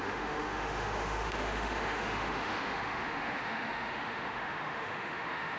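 Light city street traffic: a steady road hum, with a vehicle passing that swells and fades about one and a half seconds in.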